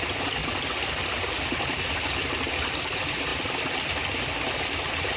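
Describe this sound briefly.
Small stream running steadily, an even trickling water noise.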